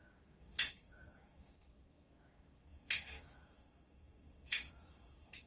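Four crisp snips of a small grooming tool cutting at a dog's front paw, spaced a second or two apart, the last one fainter.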